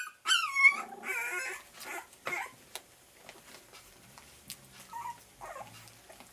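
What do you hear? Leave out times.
A litter of three-week-old French bulldog puppies whimpering and squealing.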